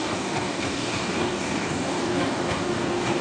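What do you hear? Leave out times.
EF63 electric locomotives and a 189-series express train running through a station.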